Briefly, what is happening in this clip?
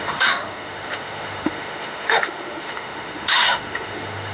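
Metal spatula scraping and clanking against a steel wok as a seafood and fern-shoot broth is stirred.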